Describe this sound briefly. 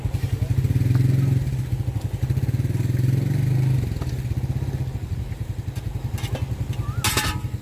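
An engine running.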